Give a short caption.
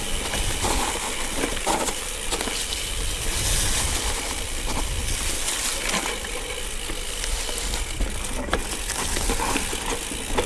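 Mountain bike riding down a dirt singletrack trail: tyre and bike noise over rough ground, under a steady low wind rumble on the microphone.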